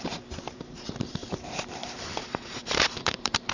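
Light, irregular mechanical clicks and taps, with a short quick flurry of sharper clicks about two and a half seconds in.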